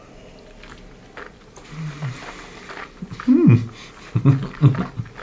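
Whisky tasting mouth sounds: faint lip and mouth clicks, then a man's low, throaty hums after swallowing. The loudest comes about halfway through, with two shorter ones just before the end.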